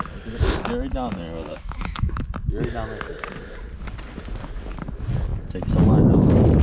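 Soft, indistinct talk on open ice, then a loud noisy rustle about five and a half seconds in that lasts about a second.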